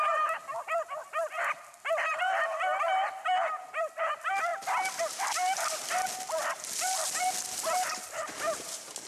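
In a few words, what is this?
hound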